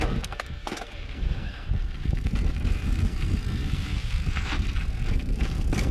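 Mountain bike riding down a rocky dirt trail: wind buffeting the microphone in a low rumble that grows louder about two seconds in, with clicks and rattles from the bike and tyres going over rocks.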